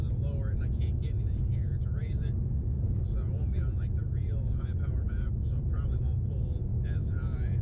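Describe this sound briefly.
Steady low rumble of road and engine noise inside the cabin of a moving 2017 Honda Civic EX-T, under a man talking.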